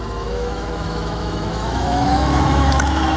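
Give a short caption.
Caterpillar 259D compact track loader's diesel engine running and revving up and down as it drives and turns.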